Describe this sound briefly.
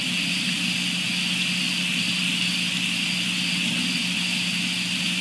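Steady night-time insect chorus.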